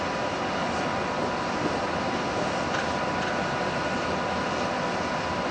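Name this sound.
ship machinery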